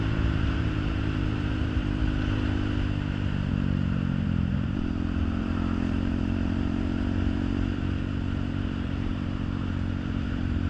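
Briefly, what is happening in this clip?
An engine or motor running steadily with a low, pitched hum.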